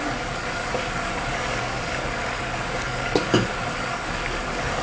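Broccoli and meat in a thin sauce simmering in a frying pan over a gas burner: a steady bubbling, with two small clicks about three and a half seconds in.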